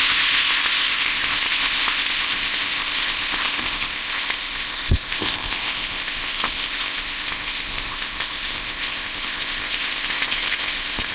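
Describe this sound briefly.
Bacon and sliced ham sizzling in a hot cast-iron skillet, a steady frying hiss that starts almost at once.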